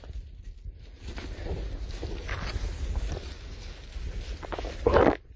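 Footsteps and brush rustling as a person walks down a forest trail, over a steady low rumble on the microphone. A louder, brief rustle comes about five seconds in.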